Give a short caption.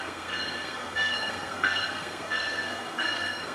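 GO Transit commuter train departing.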